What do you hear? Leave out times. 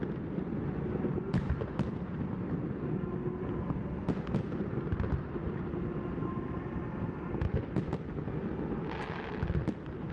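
Aerial fireworks display.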